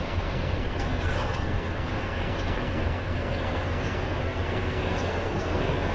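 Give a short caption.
Freight train cars rolling away down the track.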